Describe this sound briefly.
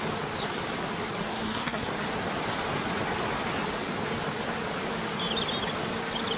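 Steady rush of a cascading waterfall.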